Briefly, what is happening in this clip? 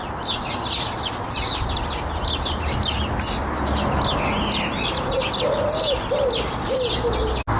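Small birds chirping and singing in a busy chorus.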